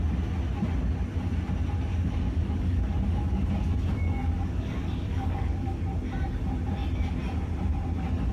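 Running sound of a Hiroshima Electric Railway 900-series streetcar with nose-suspended (吊り掛け) traction motors, heard from inside the car: a steady heavy rumble with a thin whine above it.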